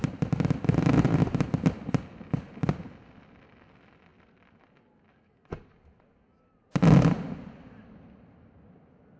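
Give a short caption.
Aerial firework shells bursting.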